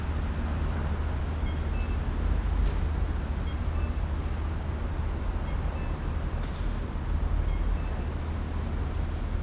vancouver, west hastings, seymour round architecture - vancouver, west hastings, seymour - round architecture
voices and street sound in a refelective round architecture roof construction - made of glass and metall
soundmap international
social ambiences/ listen to the people - in & outdoor nearfield recordings